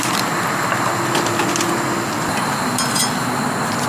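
Metal tongs clicking against a cast-iron skillet a few times as a croffle is lifted and turned, over the steady hiss of a camping gas burner heating the pan.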